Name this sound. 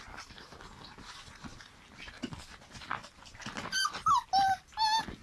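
puppy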